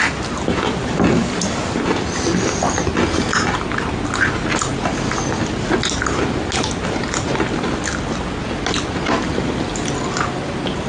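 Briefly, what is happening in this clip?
Pocky biscuit sticks being bitten and chewed up close, giving crisp crunches.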